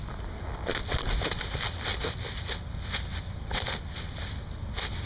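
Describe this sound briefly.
A channel catfish flopping on grass.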